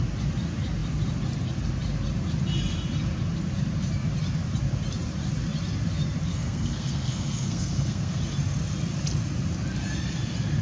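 Steady low outdoor background rumble, with a few faint high chirps about two and a half seconds in and a faint thin call near the end.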